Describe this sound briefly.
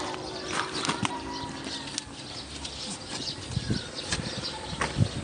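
Scuffing, scraping and rustling of clothes as someone clambers over a concrete block wall.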